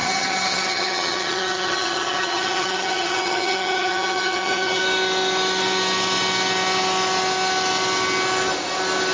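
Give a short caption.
HG-1530 automatic tool-change CNC router cutting a board, its spindle running with a steady, noisy machine sound and several held tones.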